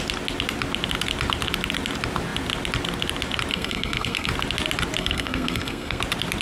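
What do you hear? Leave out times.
Steady touch-typing on a Mode Sixtyfive 65% custom mechanical keyboard fitted with lubed and filmed Cherry MX Black Ultraglide linear switches, a POM plate in an isolated top mount, and ePBT keycaps: a fast, continuous stream of keystrokes with short pauses between bursts.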